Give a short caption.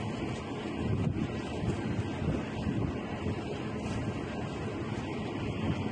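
Wind rushing over a phone microphone: a steady, noisy rush with gusty low rumble and no clear events.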